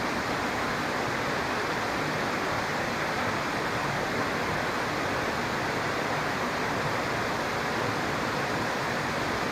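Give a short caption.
Steady rushing of a flowing stream, an even noise that holds unchanged throughout.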